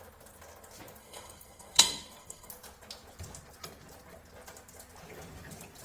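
Small clicks and taps of hand tools working on parts in a car's engine bay, with one sharp clank about two seconds in.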